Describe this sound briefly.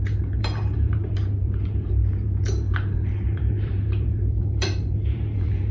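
Spoon and fork clinking and scraping against ceramic bowls now and then during eating, with chewing in between, over a steady low hum.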